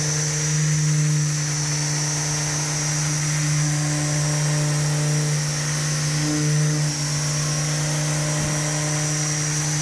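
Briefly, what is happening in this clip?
Electric car polisher running steadily, heard only faintly as a low, even hum.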